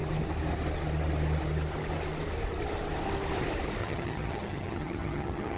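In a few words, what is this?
surf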